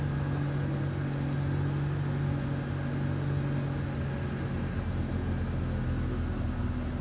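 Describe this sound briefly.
Transbus Dart SLF single-deck bus heard from inside the saloon while under way.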